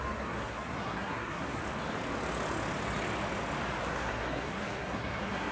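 Steady road-traffic noise from passing cars.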